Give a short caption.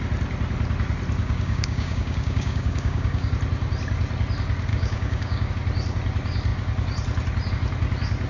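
A steady low engine drone with a fast, even pulse, like a small motor running nearby.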